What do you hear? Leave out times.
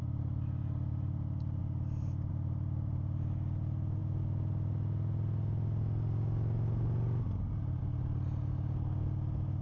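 Motorcycle engine running under way, its pitch climbing slowly as the bike gathers speed.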